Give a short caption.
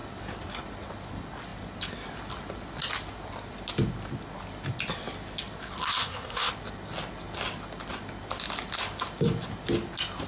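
A person eating close to the microphone: chewing and biting.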